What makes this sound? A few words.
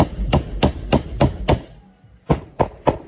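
mallet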